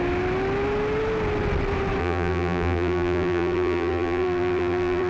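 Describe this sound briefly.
Emax RS2205 2600kV brushless motors spinning 5-inch DAL Cyclone propellers on an FPV quadcopter in flight, a steady whine heard through the onboard camera's microphone.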